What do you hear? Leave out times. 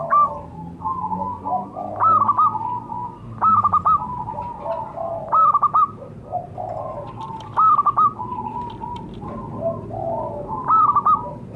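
Zebra dove (perkutut) cooing: repeated phrases of rapid staccato coo notes, several in a row.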